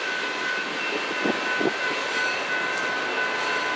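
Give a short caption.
Union Pacific GE AC45CCTE diesel locomotives passing: engines and turbochargers running under a steady rumble of wheels on rail, with a couple of brief louder swells. Steady high ringing tones sit over it, likely the crossing bell.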